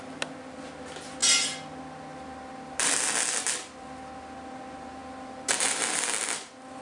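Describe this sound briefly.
Wire-feed (MIG) welder laying short welds on a steel-rod figure.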